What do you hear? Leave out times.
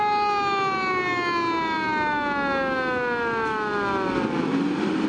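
Emergency vehicles passing with sirens.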